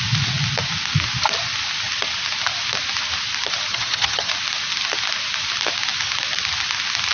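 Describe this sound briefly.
Rain falling: a steady hiss with irregular sharp taps of drops scattered through it.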